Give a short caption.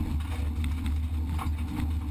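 Rally car engine running hard on a gravel stage, heard from inside the cabin, with gravel crackling and pinging against the car throughout.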